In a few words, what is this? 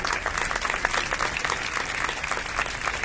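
applause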